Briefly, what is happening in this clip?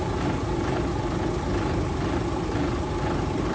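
Train engine idling while the train stands at a platform.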